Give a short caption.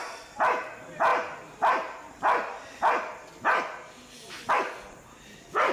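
A Labrador barking repeatedly and aggressively at street dogs.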